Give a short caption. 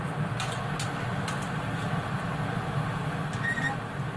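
A steady low mechanical hum, such as a kitchen appliance or extractor fan.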